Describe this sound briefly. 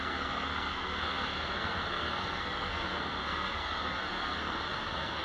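Steady rush of wind and road noise from riding along a road at an even speed.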